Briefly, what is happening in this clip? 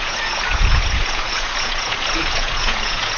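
Shallow creek water running and trickling over rocks in a steady hiss.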